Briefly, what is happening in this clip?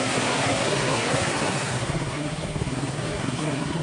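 Ocean surf breaking.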